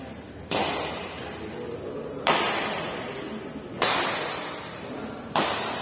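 Badminton rackets striking a shuttlecock four times in a rally, about one and a half seconds apart, each sharp crack ringing on in the echo of a large hall.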